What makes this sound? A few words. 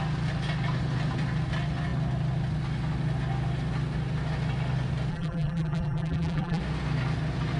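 road roller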